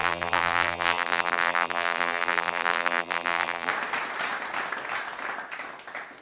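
Audience applause: dense clapping from many hands that thins and fades away near the end.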